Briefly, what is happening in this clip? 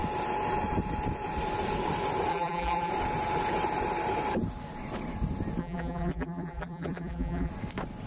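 Water gushing from an irrigation pump's outlet pipe into a concrete channel.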